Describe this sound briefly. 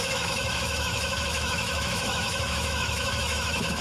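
Engine of an old three-quarter-ton pickup truck idling steadily, heard from inside the cab.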